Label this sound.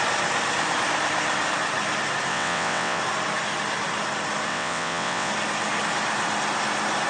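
truck engine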